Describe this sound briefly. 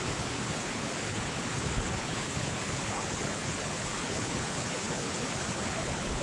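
Small river running over little cascades.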